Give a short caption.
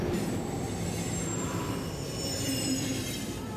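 Electric passenger train rushing past at speed, with high screeching from the wheels on the rails.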